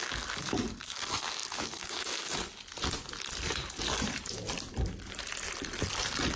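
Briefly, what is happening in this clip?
Clear crunchy foam-bead slime (floam) being squeezed, pressed and stretched by hand, the foam beads crackling and popping continuously.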